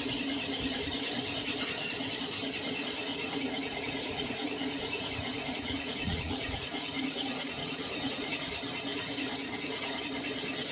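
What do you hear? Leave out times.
Boring bar of a cylinder boring machine cutting a cylinder bore in a cast-iron engine block, giving a steady high-pitched squeal over a lower machine hum.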